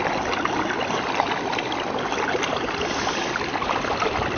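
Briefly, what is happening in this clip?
Stream water running steadily through an open hole in the snow and ice at a small beaver dam.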